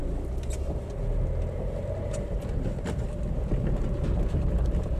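Car driving, heard from inside the cabin: a steady rumble of engine and road noise.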